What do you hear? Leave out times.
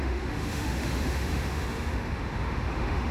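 Small waves breaking and washing over a rocky shelf and sand.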